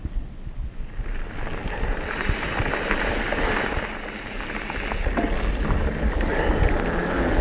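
Mountain bike being ridden: wind rushing over the action camera's microphone with tyre rumble and scattered small clicks from the bike, swelling about a second in as the bike picks up speed.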